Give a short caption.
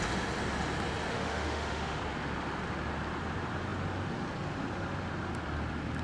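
Steady road traffic noise of cars passing on a multi-lane street.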